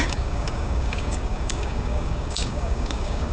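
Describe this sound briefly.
Scissors snipping dragon tail radish seed pods off the plant: a few short, sharp clicks of the blades.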